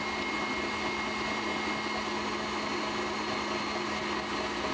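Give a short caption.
KitchenAid tilt-head stand mixer running steadily at speed, beating pudding mix as it thickens. The motor gives an even hum with a high whine over it.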